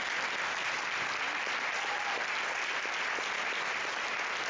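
Audience applauding and cheering, steady and loud.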